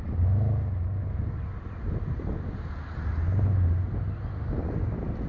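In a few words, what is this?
car engine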